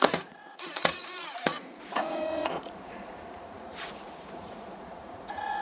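A few clicks, then the MacBook's slot-loading optical drive whirring in two short spells, about two seconds in and near the end, as it tries to read the install DVD for a boot.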